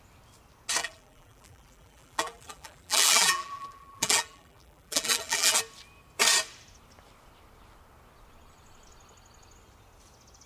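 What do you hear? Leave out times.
Shovel blade scraping across concrete paver blocks in a series of short, irregular strokes, clearing dirt off a hive pad.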